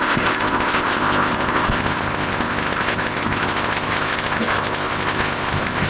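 Steady rain falling at night: an even hiss with many small ticks of drops landing on wet ground.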